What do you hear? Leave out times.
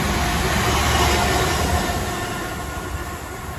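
Multiple-unit passenger train passing at speed without stopping.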